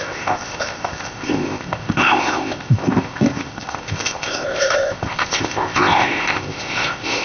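Close-up mouth sounds of people eating biryani with their hands: wet chewing and lip-smacking clicks, with two louder breathy sounds, one near 2.5 s in and one near 5.8 s in.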